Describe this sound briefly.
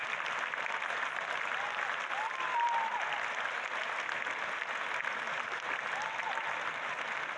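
Large audience applauding steadily throughout, with a few brief voices heard over the clapping.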